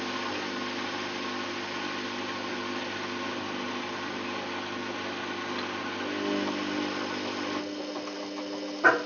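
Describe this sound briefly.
Samsung WF8804RPA front-loading washing machine turning its drum slowly, with a steady motor hum as the wet laundry tumbles.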